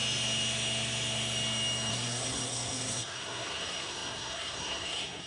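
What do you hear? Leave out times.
Table saw running and ripping a strip of bead molding off the edge of a board: a steady motor hum with a high whine over the noise of the blade in the wood.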